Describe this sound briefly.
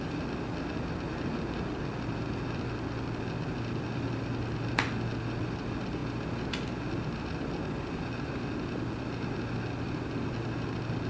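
Scissor-type pet nail clippers snipping a cat's claws: four short, sharp clicks.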